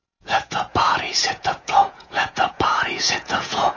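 A whispered voice in short phrases, starting about half a second in, with a few sharp clicks between them.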